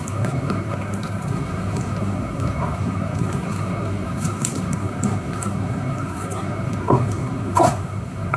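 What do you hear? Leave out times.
Wet mouth sounds, lip smacks and chewing from someone eating rice and saucy meat with her fingers.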